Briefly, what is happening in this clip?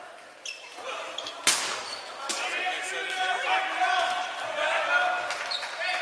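Dodgeballs bouncing and smacking off the gym floor and walls during play.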